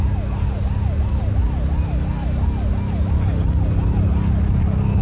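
Police car siren on a fast yelp, rising and falling about three times a second, over a deep steady rumble.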